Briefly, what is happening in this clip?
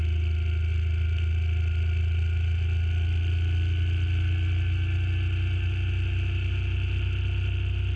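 Suzuki Intruder C800's 805 cc V-twin engine running under way, its pitch rising and falling with the throttle.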